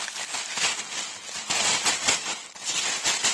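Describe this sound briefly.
Paper packing filler (crinkle-cut paper shred and tissue paper) rustling and crinkling as hands dig through a packed box.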